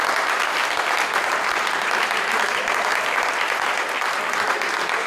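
Crowd applauding: steady, dense hand-clapping.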